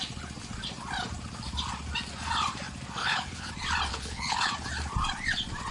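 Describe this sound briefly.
A flock of Muscovy ducks calling while feeding.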